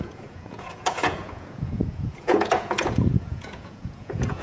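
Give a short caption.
Clicks, knocks and rattles of a CRT television's main circuit board and its wire connectors being handled and pulled loose from the chassis, a dozen or so sharp knocks spread over the first part.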